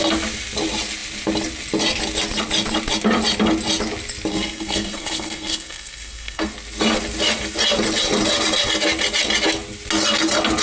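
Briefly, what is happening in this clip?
Perforated metal spatula scraping and stirring diced potatoes around a metal kadhai, in spells with short pauses, over a low sizzle of frying. A couple of sharp knocks of metal on the pan stand out.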